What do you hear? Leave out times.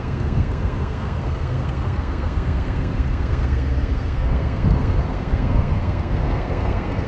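Street traffic: a steady low rumble of passing cars and their engines.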